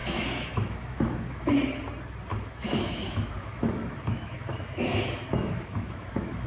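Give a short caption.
A woman breathing hard from exertion.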